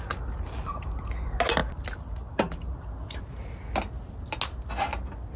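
Scattered light clicks and taps of things being handled, with one sharper click nearly one and a half seconds in.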